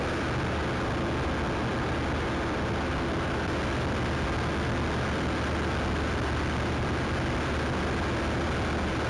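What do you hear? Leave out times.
Combine harvester running steadily while cutting standing grain: an unbroken drone of engine and machinery with a steady low hum.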